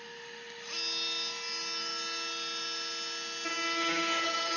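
Battery-powered Milwaukee Packout wet/dry vacuum running steadily on high. About a second in, a Milwaukee oscillating multi-tool starts up with a steady buzz. Near the end it gets louder and rougher as the blade plunges into the drywall.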